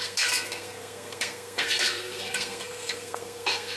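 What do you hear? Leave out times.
Perforated steel skimmer scraping and clinking against a stainless steel pot as fried cashews are scooped out of hot ghee, with irregular sharp clinks and light sizzling over a steady low hum.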